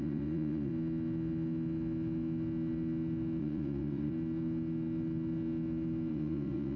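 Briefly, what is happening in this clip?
Steady drone of a Boeing 737-800's CFM56-7B turbofan engines heard inside the cabin during the climb after takeoff: a constant low hum made of a few held tones over a rushing noise.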